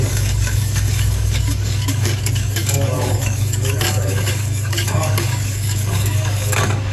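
Wire whisk ticking and scraping against a stainless steel saucepan as it stirs a thin coffee-and-milk mixture, over a steady low hum. A single sharp click comes about six and a half seconds in.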